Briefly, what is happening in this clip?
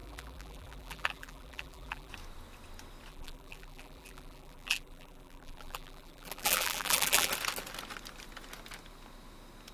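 Crinkling and rustling of packaging being handled, in three spells.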